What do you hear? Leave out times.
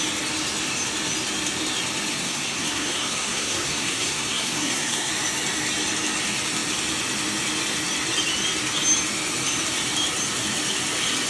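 Trumpf CNC laser cutting machine cutting 12 mm steel plate: a steady hiss from the cutting head with a steady hum under it.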